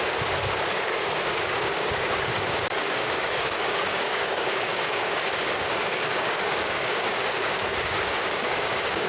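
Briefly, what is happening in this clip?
Mountain stream rushing over stones in a rocky bed, a steady, unbroken water noise.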